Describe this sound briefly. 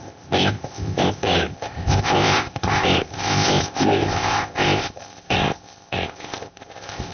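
A child making loud, breathy non-word noises with the mouth and nose in short bursts.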